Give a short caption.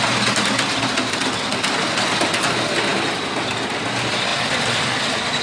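HO-scale model train running around the track loop: a steady electric-motor and wheel rumble with rapid fine clicking from the wheels on the rails.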